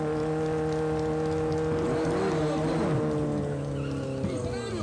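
Suzuki Hayabusa 1300 inline-four motorcycle engine held at steady high revs during a burnout, its spinning rear tyre squealing and wavering against the asphalt. The engine note drops slightly near the end.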